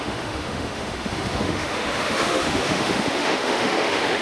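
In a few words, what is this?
ocean waves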